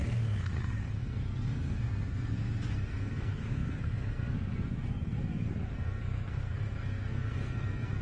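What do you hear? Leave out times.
Kawasaki Z900's inline-four engine running steadily at low speed while the bike is ridden slowly over a dirt lot.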